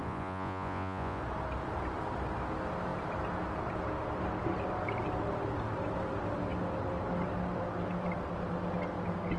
St Paul Crescent, St. Catharines, ON, Canada - The Twelve | St. Paul Crescent Truss Bridge
This recording mixes audio recorded on and in the water below the old truss bridge on St. Paul Crescent (long closed to vehicular traffic), just south of the higher Burgoyne Bridge. Beneath it flows the Twelve Mile Creek, just north of the confluence of Dick’s Creek and the Twelve. Dick’s Creek is named for Richard Pierpoint, a significant person in Ontario Black history and Twelve Mile is named for the distance of its mouth from the Niagara River. A section of Dick’s was buried with the construction of the Highway 406 Extension, which opened in 1984, and surfaces barely east of the confluence. The highway runs perpendicular and just east to the truss bridge and is the source of the traffic sound. I lowered a hydrophone from the bridge into the Twelve. The current here is very strong and controlled by Ontario Power Generation further upstream on the Twelve.
Ontario, Canada, 21 July 2020